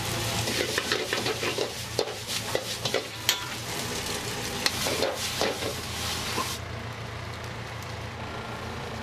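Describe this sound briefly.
Food sizzling and stir-frying in a metal frying pan on a stove, with a metal utensil scraping and clattering against the pan many times.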